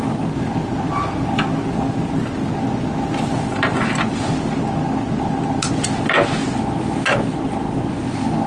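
A few short, sharp clicks and small handling noises from fingers working thread on a graphite rod blank over a steady low hum; the clicks cluster in the middle, the loudest about two-thirds through.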